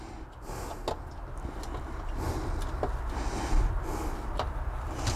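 A screwdriver driving screws into a brass rail clamp on G-gauge model railway track: a low, even rustling noise with a few sharp clicks.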